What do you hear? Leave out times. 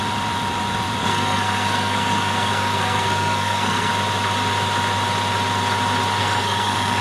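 HAFCO AL336 metal lathe running steadily, a low hum with a steady high whine.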